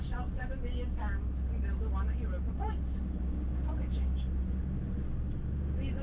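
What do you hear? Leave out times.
Minibus engine and road noise heard from inside the cabin: a steady low rumble.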